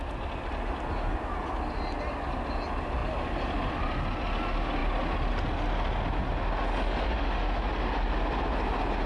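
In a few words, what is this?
diesel locomotive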